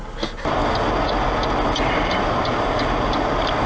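Steady car-cabin noise from the engine and tyres, with light regular ticks about three times a second. It follows the tail of laughter in the first half-second.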